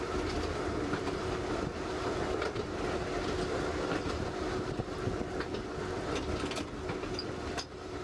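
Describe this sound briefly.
Seaton Tramway's narrow-gauge (838 mm) electric tram running along the track, heard from the driver's cab: a steady motor hum over the rumble and clack of the wheels on the rails.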